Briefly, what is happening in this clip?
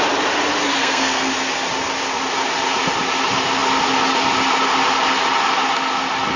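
A train approaching and growing steadily louder.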